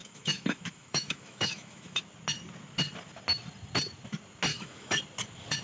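Steel rebar tyre levers knocking and prying against a truck wheel's steel rim and lock ring as the tyre bead is broken loose: a run of sharp metallic clinks, about three a second, some ringing briefly.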